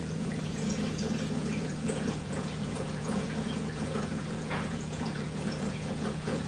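Aquarium sump filtration running: water trickling and dripping over a steady low hum.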